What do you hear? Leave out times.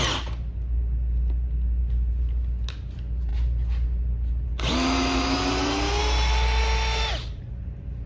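DeWalt DCD777 brushless cordless drill in its low speed setting driving a structural screw into wood, in three runs.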